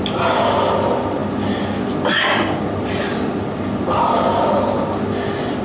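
A woman breathing with effort through a weighted strength set. Two long breaths of about a second each, with a short, sharp breath between them about two seconds in, which is the loudest sound.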